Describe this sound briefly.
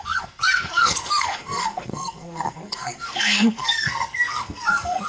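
A litter of young Collie–Saint Bernard–Great Pyrenees cross puppies crying, many short high-pitched whimpers and yips overlapping, with a few louder squeals.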